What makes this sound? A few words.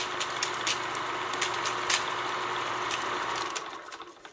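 film projector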